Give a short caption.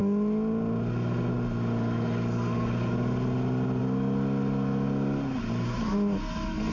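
A field of enduro race cars running laps, several engines at once revving up and easing off as they pass.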